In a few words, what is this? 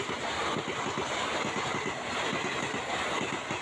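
passenger train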